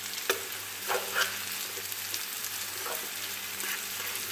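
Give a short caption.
Food sizzling steadily as it fries in hot oil in a pot, with a utensil knocking against the pot a few times.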